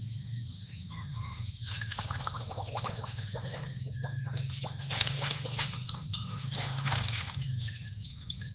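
Coconut milk poured from a metal pitcher into bamboo tubes packed with rice, trickling and splashing in uneven spurts. The pouring starts about one and a half seconds in and tapers off near the end.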